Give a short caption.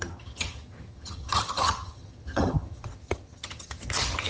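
Thin plastic piping bags crinkling as they are peeled off lumps of soft clay, and the soft clay tearing as it is pulled apart, in uneven bursts of crackly rustling and tearing.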